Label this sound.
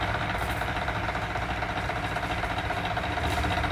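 hum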